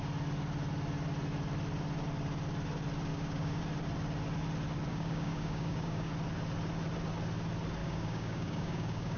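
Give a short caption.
1967 Chevy Nova's engine heard from inside the cabin while driving.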